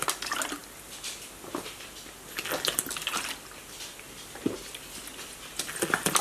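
Gulps of water drunk from a plastic water bottle, with small clicks and crackles of the plastic. There is one drink at the start and another near the end, swallowing tablets down.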